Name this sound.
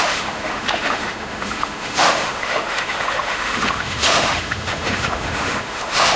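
water splashing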